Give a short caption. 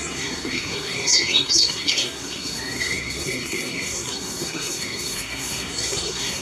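European pied flycatcher calling.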